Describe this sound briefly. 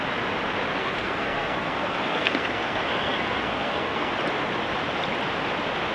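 Steady rush of river current flowing over a shallow stony bed.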